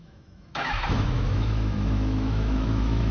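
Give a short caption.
2023 Suzuki GSX-S1000's 999 cc inline-four engine being started with a single press of the starter.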